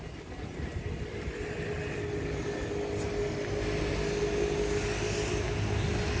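City street traffic: a motor vehicle running close by with a steady hum, growing louder toward the end.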